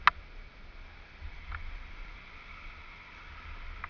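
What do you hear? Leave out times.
Low rumbling rub and handling noise on a helmet-mounted camera.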